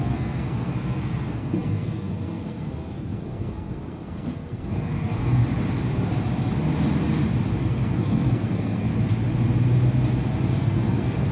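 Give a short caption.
Inside a moving Mercedes-Benz OC500LE bus: the engine runs steadily under road noise.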